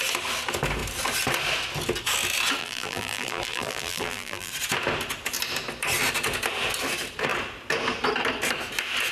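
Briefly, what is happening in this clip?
Hard plastic parts of a Mercedes-Benz C-Class LED headlight being worked apart by hand: many small clicks and knocks.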